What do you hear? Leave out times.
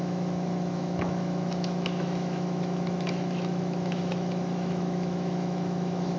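Makita electric rotary polisher with a wool pad buffing a solid-surface countertop, its motor giving a steady high whine.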